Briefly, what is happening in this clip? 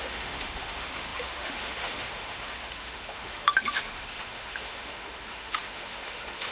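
Steady trickling, lapping water.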